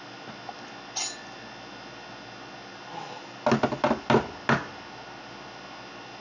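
A quick run of about six sharp knocks or slaps, within about a second, about three and a half seconds in: hands hitting the desk by the laptop in excitement.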